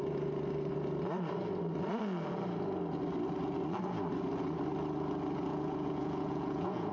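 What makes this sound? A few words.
motorcycle engine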